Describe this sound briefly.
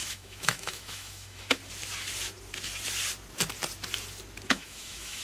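Bare hands slapping and smoothing wet mud plaster: irregular sharp slaps among steady wet smearing and scraping.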